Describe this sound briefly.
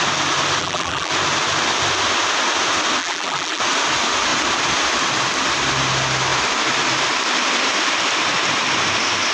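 Heavy tropical rain pouring onto paving blocks and puddles, a steady, even hiss of splashing. A low rumble of passing road traffic comes and goes under it a few times.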